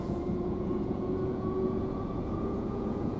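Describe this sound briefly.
Inside a Class 313 electric multiple unit gathering speed: a steady rumble of wheels on rail, with a motor whine whose pitch rises slowly as the train accelerates.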